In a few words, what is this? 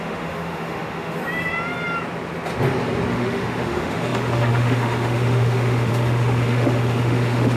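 hum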